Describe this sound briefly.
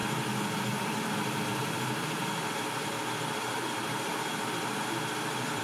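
Metal lathe running steadily on power feed, its spindle and gear drive making a constant whir with several steady tones through the final finishing passes on a rifle barrel's muzzle end.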